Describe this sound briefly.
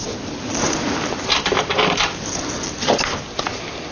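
Screws and bolts being handled and started by hand into a plastic under-car splash shield: scattered clicks and light rattles.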